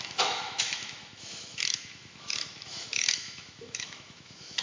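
Socket ratchet clicking in short bursts as its handle is swung back and forth, running connecting-rod cap nuts down snug before they are torqued.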